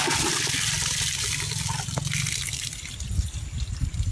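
Water splashing, starting suddenly, loudest in the first second and dying away over about three seconds.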